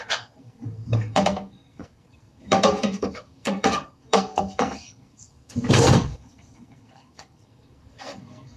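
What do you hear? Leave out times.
A serrated knife scraping and knocking against a plate as a tomato is cored and its insides scraped out: irregular clicks and scrapes.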